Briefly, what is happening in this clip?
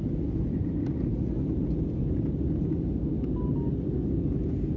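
Jet airliner cabin noise in cruise: the steady, even rumble of the engines and airflow, heard inside the cabin at a window seat.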